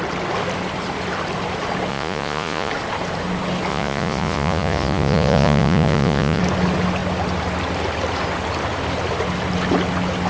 TaoMi River, 桃米里 - In streams
Stream, Bird sounds
Zoom H2n MS+XY
Puli Township, 水上巷